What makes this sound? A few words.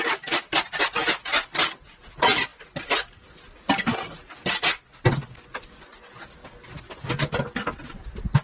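rake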